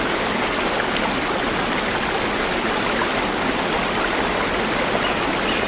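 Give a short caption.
Steady faint hiss of background noise.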